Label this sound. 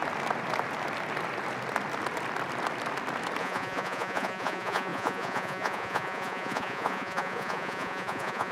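applause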